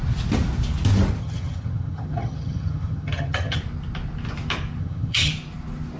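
Handling knocks and clicks of a chainsaw being fueled and its new plastic fuel cap fitted: a loud knock about half a second in, a run of light clicks, and a sharp snap near the end.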